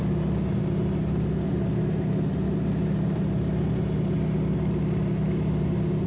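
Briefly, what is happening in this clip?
Yak-52's nine-cylinder Vedeneyev M-14P radial engine and propeller running steadily in flight, a loud, unchanging drone heard from inside the cockpit.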